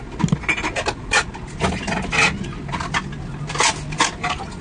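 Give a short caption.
Hand tools clinking and tapping against the metal parts of a pressure washer's motor and pump, in many scattered sharp clicks.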